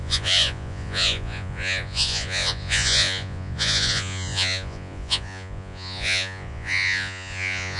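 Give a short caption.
Birds calling over small waves lapping and splashing irregularly on the shore, with a steady low rumble underneath.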